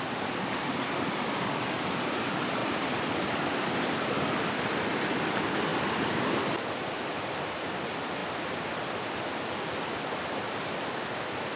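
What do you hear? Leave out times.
Rushing water: a steady, dense hiss-like rush with no rhythm.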